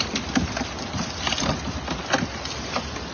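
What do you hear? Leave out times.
Fish and water being shaken out of a wet mesh net into a plastic crate: irregular splashes, wet slaps and clicks over a steady background hiss.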